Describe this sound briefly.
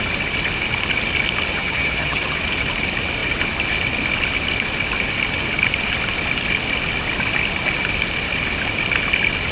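Shallow creek water trickling over rocks, a steady hiss with a few faint clicks now and then.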